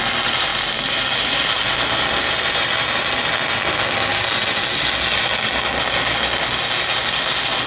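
Stick-welding arc sizzling and crackling steadily as the electrode burns against steel. It strikes up all at once and holds an even level.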